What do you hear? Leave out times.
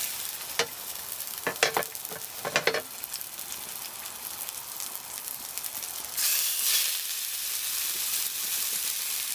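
Pork loin chops sizzling in smoking-hot oil in a cast iron skillet as they are laid in one after another.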